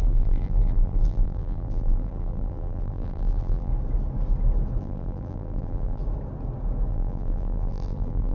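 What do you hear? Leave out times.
Cabin sound of a 2013 Porsche Cayenne with a 3.0-litre V6 diesel, on the move: a steady low rumble of engine and road noise that holds even throughout.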